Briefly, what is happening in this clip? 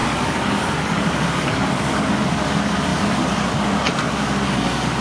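Caterpillar excavator's diesel engine running steadily while the boom and bucket dig.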